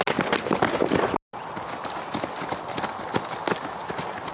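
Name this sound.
footsteps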